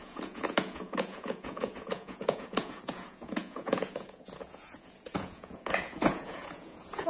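Hands handling and opening a corrugated cardboard shipping box: a run of irregular taps, scrapes and crackles. A voice sounds briefly near the end.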